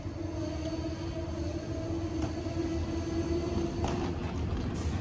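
Amtrak Northeast Regional train of Amfleet coaches at the platform: a low rail rumble under a steady whine that fades about four seconds in, with a few sharp clicks near the end.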